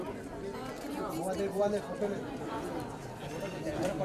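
Crowd chatter: several people talking over one another.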